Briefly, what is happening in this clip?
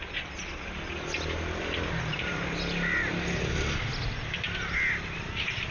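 Outdoor ambience of birds calling in short, scattered chirps and caws.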